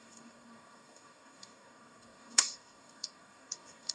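Plastic action figure's arm joint clicking as it is posed: one sharp click about two and a half seconds in, then three small ticks.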